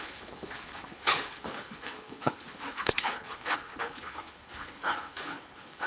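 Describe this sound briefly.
German Shepherd trotting over a concrete floor, its claws and paws clicking irregularly.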